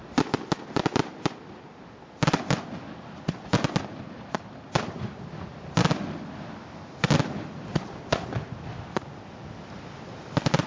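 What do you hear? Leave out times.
Daytime aerial fireworks bursting overhead.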